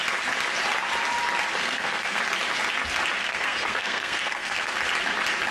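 Audience applauding, many hands clapping at once in a steady, dense patter.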